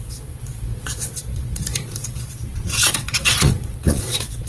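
Pokémon trading cards handled quietly, sliding and rubbing against one another, with a brief flurry of scraping about three seconds in that ends in a sharp tick.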